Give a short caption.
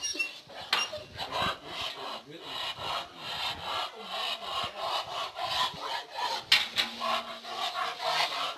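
Rottweiler panting hard with its tongue out: a quick, even, rasping breath rhythm close to the microphone. It is breathing heavily from straining against its chain.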